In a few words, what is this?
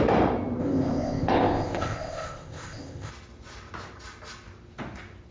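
pool balls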